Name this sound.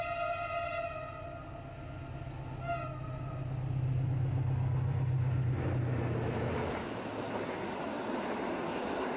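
train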